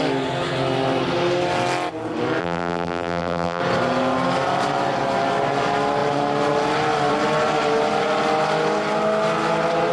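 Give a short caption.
Several four-cylinder tuner-class race cars running laps on a dirt oval. Their engines overlap, rising and falling in pitch as the cars accelerate and lift.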